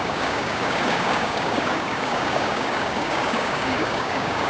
And a few cars on the wet road nearby.
Tech Note : Sony PCM-D100 internal microphones, wide position.